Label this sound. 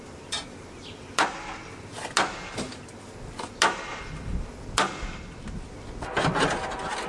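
grinder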